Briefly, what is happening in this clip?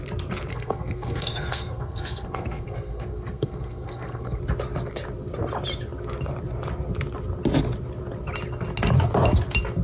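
Kitten eating soft wet weaning food from a glass bowl, with faint wet chewing and lapping.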